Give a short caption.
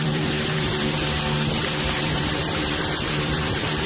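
Rushing shallow river water and wind on the microphone.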